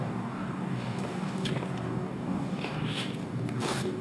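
A person biting into a taco and chewing it, with a few short, wet, crunchy chewing sounds.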